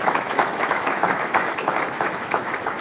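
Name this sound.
applause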